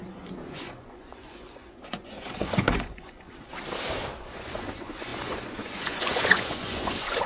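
Water splashing and sloshing with knocks on rocks as someone moves through a shallow, rocky river, with a dull thump about two and a half seconds in.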